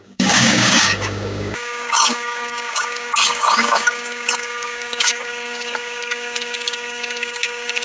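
Sewing machine stitching in one short burst about half a second in. After it come scattered clicks and rustles of fabric being handled at the machine, the loudest a sharp click midway, over a low steady hum.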